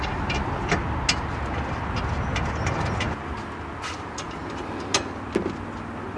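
Scattered light clicks and taps from handling disc brake parts during a pad change, over a steady low rumble that eases about halfway through.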